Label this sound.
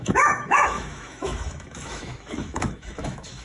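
dog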